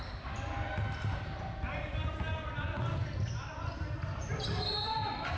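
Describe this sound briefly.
Basketball game sounds in a large echoing gym: a ball bouncing on the hardwood court, sneakers giving short high squeaks, and players and spectators calling out.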